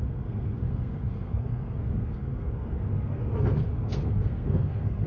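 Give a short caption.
Steady low rumble and running noise of the Kintetsu Hinotori (80000 series) electric express train travelling at speed, heard inside the passenger cabin.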